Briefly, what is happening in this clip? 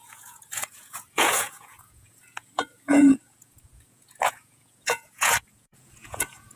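Whole prawns dropped into a metal cooking pot and pushed about with a wooden stick, making a string of separate knocks and clatters.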